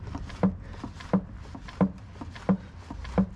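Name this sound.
oil pump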